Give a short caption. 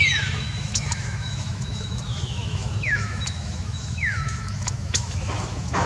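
Baby monkey giving a series of high squeaky calls, each sliding sharply down in pitch, over a steady low hum.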